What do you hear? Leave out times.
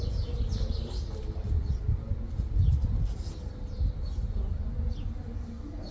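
Small birds chirping.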